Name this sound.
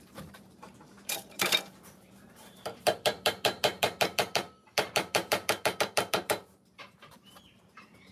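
hammer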